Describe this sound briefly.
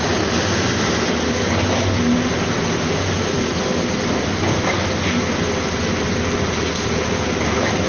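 Luton JBS40-10-84R trailer-mounted concrete mixer pump running: a loud, steady mechanical din with a faint steady tone underneath.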